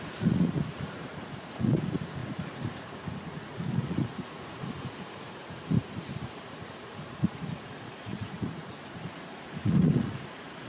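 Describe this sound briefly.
Strong wind buffeting the microphone in uneven gusts.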